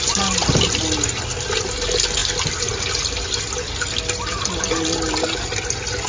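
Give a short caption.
Water trickling steadily, with a few brief faint voices.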